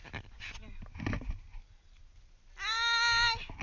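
Rustling and light clicks, then one loud, held call about three seconds in, lasting under a second at a steady, slightly rising pitch.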